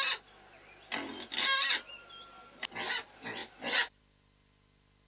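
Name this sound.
pig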